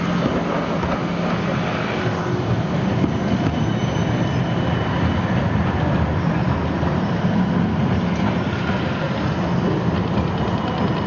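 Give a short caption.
Siemens Combino low-floor tram running slowly past close by on street track, a steady low hum of motors and wheels on rail.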